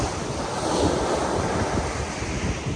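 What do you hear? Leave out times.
Black Sea surf.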